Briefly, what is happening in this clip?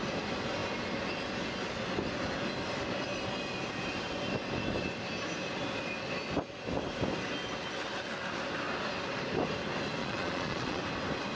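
Double-stack intermodal freight train rolling past: steady noise of steel wheels on rail and the cars running by, with a few faint high ringing tones.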